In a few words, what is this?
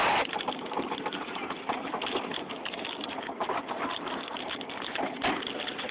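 wind noise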